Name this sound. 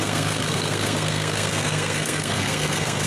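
tractor engine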